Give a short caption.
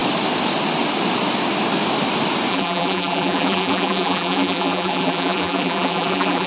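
Creek water rushing over stepped rock ledges in small cascades: a loud, steady rush of white water that holds unchanged throughout.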